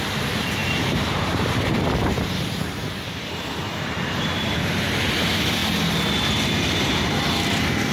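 Steady traffic noise from a congested city road: cars, auto-rickshaws, motorbikes and buses running below, swelling and easing a little as vehicles pass.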